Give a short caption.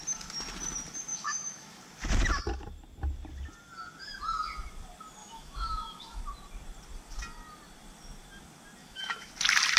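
A small bird bathing in a shallow bird bath.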